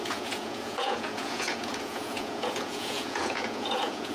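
A few light clicks or knocks from small objects being handled: the clearest about a second in, two more near the end, over faint room noise.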